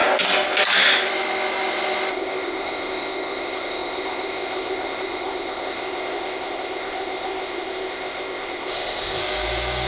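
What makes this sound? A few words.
hammer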